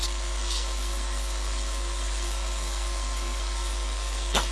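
Steady electrical mains hum, a low drone with several fainter steady tones above it over a light hiss. A faint click comes about four and a half seconds in.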